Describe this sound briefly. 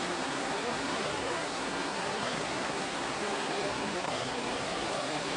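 Steady rushing of the River Tay flowing over rocks and shallow rapids.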